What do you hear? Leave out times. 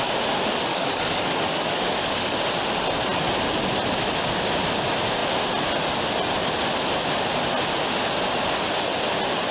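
Steady rush of a shallow river running over rapids.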